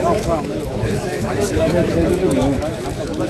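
Indistinct voices talking and calling out across a football pitch, too far off to make out words.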